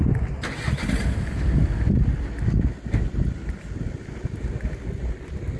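Low rumble of street traffic, swelling louder twice around the middle, with a brief hiss near the start and a single click.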